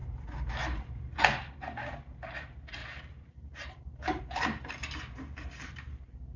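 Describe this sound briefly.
Handling noises from an oil-level check on the snowblower engine: a string of irregular rubs, scrapes and small clicks as the plastic dipstick is wiped with a paper towel and worked in and out of the oil fill tube.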